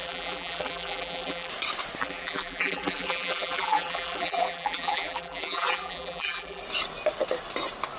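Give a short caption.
Leafy greens and tomatoes sizzling in a black wok while a steel ladle stirs them, scraping and clinking against the pan.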